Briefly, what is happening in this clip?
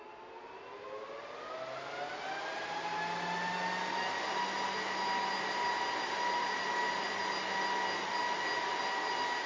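Lenovo ThinkSystem SR650 rack server's cooling fans spinning up at power-on.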